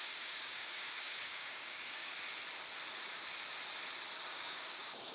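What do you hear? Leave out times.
Dry ice blasting gun firing compressed air and dry ice particles at a car tyre to clean it.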